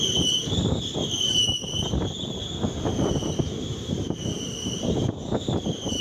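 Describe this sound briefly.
Indian passenger train slowing into a station, heard from an open coach door: a rumble and clatter of wheels on rail beneath a steady, slightly wavering high squeal from the running gear as it brakes.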